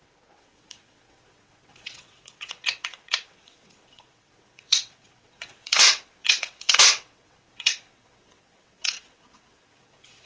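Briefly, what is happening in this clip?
Clicks and knocks from handling an all-polymer CO2 non-blowback air pistol.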